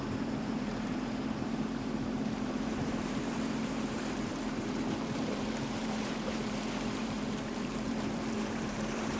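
Boat motor running steadily at a constant low speed, a steady unchanging drone.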